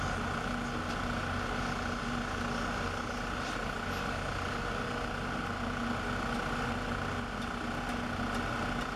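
Truck-mounted concrete boom pump's diesel engine running at a steady drone while it pumps concrete onto the slab.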